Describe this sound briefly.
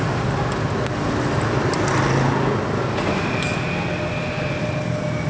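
Steady street traffic noise of passing vehicles.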